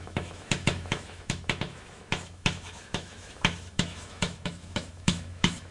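Chalk on a blackboard while writing: a quick, uneven run of sharp taps and short scratches, about three or four a second, as each letter and bracket is struck onto the board.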